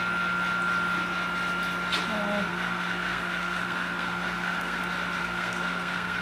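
Steady background hum with an even hiss and a thin high whine over it, and one sharp click about two seconds in.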